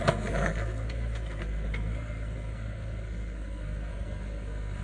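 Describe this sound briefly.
Doosan mini excavator's diesel engine running steadily under digging load, with a few knocks and scrapes as the bucket works into stony soil.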